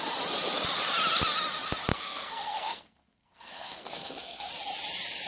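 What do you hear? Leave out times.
A 1/10-scale RC rock crawler's electric motor and gear drivetrain whining under load in start-stop bursts of throttle, with several short pauses between.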